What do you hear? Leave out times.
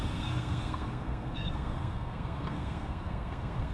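Steady low rumble of idling outboard boat engines, mixed with wind on the microphone.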